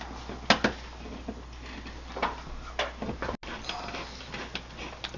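Scattered clicks and knocks of metal L-track being handled and fastened up against a van's ceiling panels. Two sharp knocks come about half a second in, with lighter taps later, over a low steady hum.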